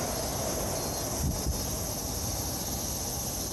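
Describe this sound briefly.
Steady outdoor city ambience.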